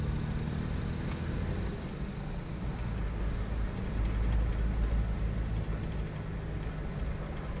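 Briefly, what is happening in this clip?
Car driving slowly over a rough dirt road, heard from inside the cabin: a low engine and road rumble whose pitch shifts up and down, with frequent knocks and rattles as the car jolts over the ruts.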